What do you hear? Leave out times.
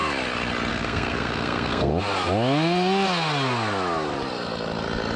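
Two-stroke chainsaw at full throttle, cutting into the trunk of a dead birch. The engine eases back to idle and revs up again several times.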